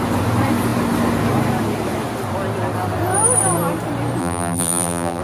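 Road traffic close by, with a heavy vehicle's engine running steadily under the murmur of people talking, and a brief hiss about four and a half seconds in.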